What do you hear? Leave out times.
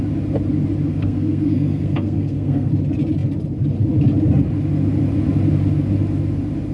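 Steady low machinery rumble and hum, with a few faint ticks.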